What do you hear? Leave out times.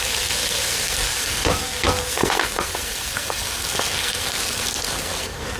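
Ground meat sizzling as it is stir-fried in a nonstick frying pan with a wooden spatula.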